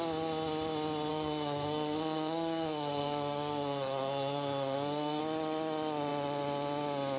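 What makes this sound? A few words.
chainsaw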